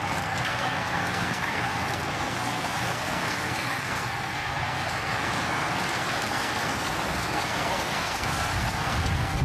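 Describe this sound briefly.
A large bunch of road-racing bicycles sweeping past: a continuous rush of tyre and wind noise.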